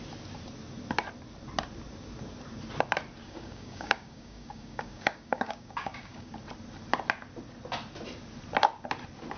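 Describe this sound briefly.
Kitchen utensils knocking and scraping against a stainless steel bowl and a plastic container as a crumbly filling is scraped out with a silicone spatula and stirred into macaroni with a wooden spoon: scattered sharp clicks and clatters, with louder bursts of clatter a few times.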